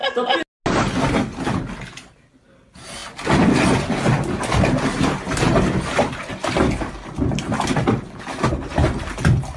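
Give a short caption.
A puppy paddling in a bubble-filled bathtub: water splashing and sloshing irregularly.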